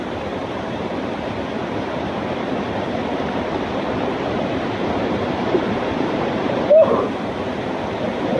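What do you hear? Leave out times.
Small waterfall pouring into a rock pool, a steady rush of falling and splashing water.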